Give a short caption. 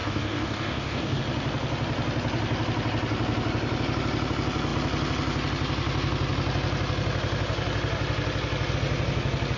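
1915 Harley-Davidson F-head V-twin engine running with an even stream of firing pulses, first under way with the rider aboard.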